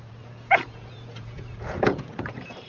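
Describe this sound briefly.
Small dog whining and giving a few short yelps.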